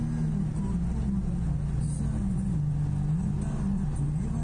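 Motorcycle engine running at road speed, its pitch shifting up and down a few times.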